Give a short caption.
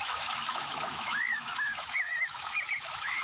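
Steady trickling, water-like noise.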